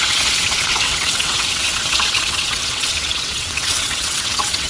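Chicken legs deep-frying in oil in a cast iron skillet: a steady sizzle with fine crackling.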